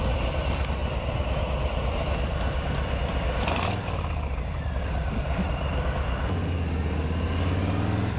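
Harley-Davidson Softail Standard's Milwaukee-Eight V-twin running steadily at idle, with a short clunk about three seconds in, then the revs rise as the bike pulls away near the end.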